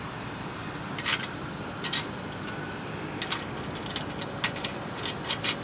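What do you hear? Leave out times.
Scattered sharp metal clicks and clinks in small clusters as a bolt is fitted and tightened where an aluminium solar-mount leg meets its steel foundation bracket, over steady outdoor background noise.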